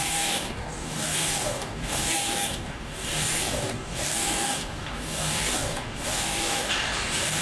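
UV flatbed printer's print-head carriage shuttling back and forth across the bed, about one pass a second. Each sweep brings a motor whine that rises and falls as the carriage speeds up and slows down, with a hiss that swells and drops in time with the passes.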